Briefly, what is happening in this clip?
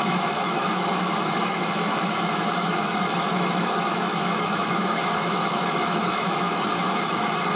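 A diesel engine idling steadily with a whine, its drone unchanging throughout.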